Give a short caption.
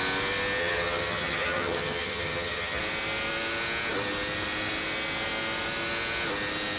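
Yamaha YZF-R1 inline-four race engine on full throttle: its note dips out of a corner.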